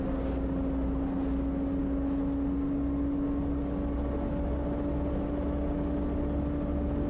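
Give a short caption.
Volvo B7TL double-decker bus under way, heard from the upper deck: its D7C six-cylinder diesel and drivetrain give a low rumble with a steady whine that climbs slowly in pitch.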